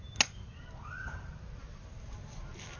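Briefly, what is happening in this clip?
Water poured from a thin plastic drinking-water bottle onto potting soil.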